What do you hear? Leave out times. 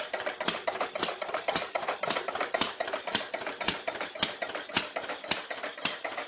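Old car engine idling steadily, its even running note laced with a fast, regular clatter of ticks.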